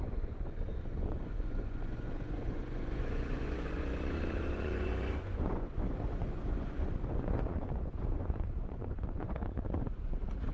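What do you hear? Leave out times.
Honda NC750X motorcycle's parallel-twin engine running on the move, under heavy wind noise on the microphone.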